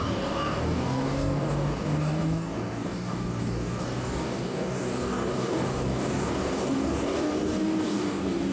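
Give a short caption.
Busy city street traffic: cars and a double-decker bus running past, a steady wash of engine and road noise.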